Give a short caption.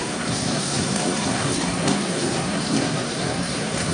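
Fireworks hissing and burning steadily.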